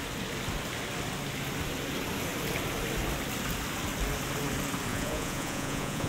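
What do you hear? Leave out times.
Water from a courtyard fountain's spouts splashing steadily into its basin.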